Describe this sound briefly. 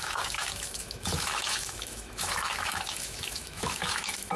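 A bare hand squishing and turning curry-seasoned goat meat in a glass bowl: irregular wet squelches with occasional sharper clicks.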